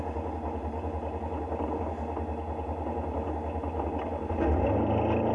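Side-by-side UTV engine idling steadily, then throttled up about four and a half seconds in and running noticeably louder under load as the machine pulls onto the rocky climb.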